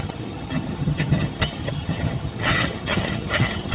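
Metal threaded end ring being screwed onto a manual meat grinder's barrel over the cutting plate: a few sharp metal clicks, then a quick run of scraping strokes as the threads are turned.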